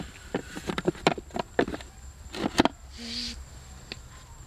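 Cats feeding from a steel tray of raw fish pieces: irregular sharp clicks and knocks of teeth, fish and metal over about three seconds, then a brief rustle and quieter sounds.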